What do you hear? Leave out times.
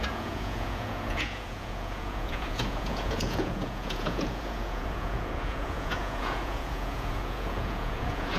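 A motor vehicle's engine runs steadily, with scattered knocks, clanks and rattles over it.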